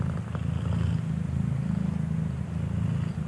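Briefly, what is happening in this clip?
Mother cat purring while her newborn kitten nurses, a low steady purr that grows louder and softer in turn.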